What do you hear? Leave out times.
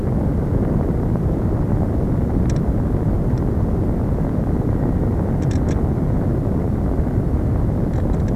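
Steady rushing wind noise from air streaming past a Slow Stick RC plane's onboard camera as it glides with the motor throttled back, with no motor whine. A few faint crackles come through here and there.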